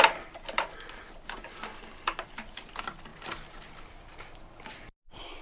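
Light, scattered clicks and small rattles of wiring and plastic connectors being handled and tucked in around a motorcycle battery. About five seconds in, the sound drops out for a moment, then comes back much louder with two sharp knocks.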